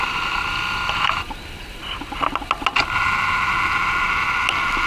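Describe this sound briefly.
Footsteps crunching through dry, matted grass and twigs, with scattered sharp snaps and crackles.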